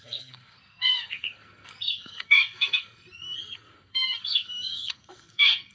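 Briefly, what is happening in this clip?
Downy raptor nestling giving shrill, repeated begging calls while being hand-fed meat.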